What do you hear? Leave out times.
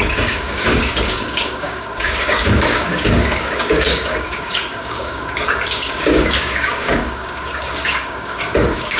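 Dishes being washed by hand in a stainless steel sink.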